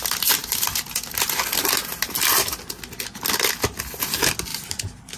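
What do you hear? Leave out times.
Foil wrapper of a Panini Mosaic Baseball hobby pack being torn open and crinkled in the hands.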